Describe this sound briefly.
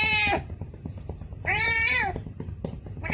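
A domestic cat meowing.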